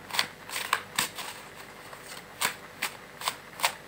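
A tarot deck being shuffled by hand: faint, irregular soft snaps and slides of cards, about eight in four seconds.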